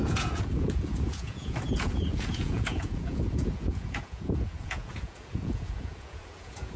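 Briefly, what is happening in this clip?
Scattered knocks, clatters and taps from wooden boards, a plastic mat and a cordless drill being handled and set down on concrete, over a low steady rumble.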